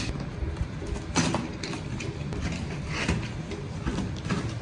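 Box cutter slicing along the packing tape of a cardboard shipping box, with several short scraping rasps and the cardboard being handled.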